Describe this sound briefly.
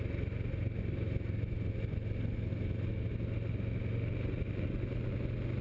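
Kawasaki Versys motorcycle engine running as the bike rides at low town speed, heard from on the bike with road and wind noise.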